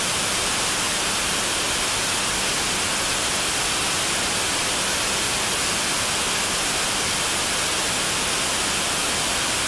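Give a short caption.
Steady, loud static-like hiss, with a faint low hum beneath it.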